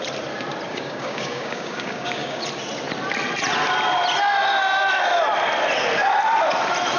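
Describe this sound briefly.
Foil fencing exchange on a piste in a large hall.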